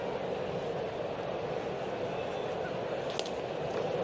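Steady murmur of a ballpark crowd, with a single sharp pop about three and a half seconds in as a fastball smacks into the catcher's mitt on a swinging miss.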